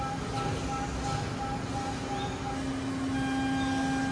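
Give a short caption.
Makino DA300 five-axis vertical machining centre milling a metal part under flood coolant: the spindle and cutter give a steady tone over a rumbling hiss of coolant spray and machine noise.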